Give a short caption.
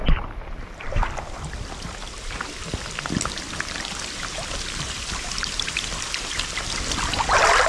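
Creek water splashing and sloshing as a small brook trout is brought in and landed by hand.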